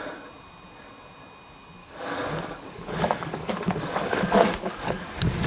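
A brief breath at the start, then from about one and a half seconds in, irregular crunching footsteps on gravel and sand, with breathing.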